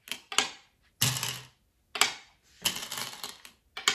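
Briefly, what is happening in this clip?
Go stones clacking onto a Go board and clattering in their bowls as a hand picks them up and plays them one after another: a long irregular series of short, sharp clicks.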